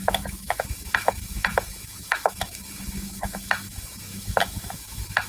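Computer mouse buttons clicking at an irregular pace, some clicks in quick pairs like a press and its release, as a brush is dabbed over an image. A faint steady low hum runs underneath.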